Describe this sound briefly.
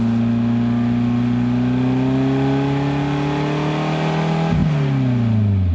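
Mitsubishi Toppo BJ's 660 cc turbocharged inline-four (4A30) revved while parked, heard at the tip of its HKS Hi-Power muffler.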